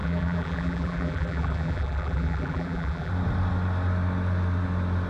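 Mercury tiller outboard motor running steadily with the boat underway at speed, a constant low drone over the rush of water from the wake.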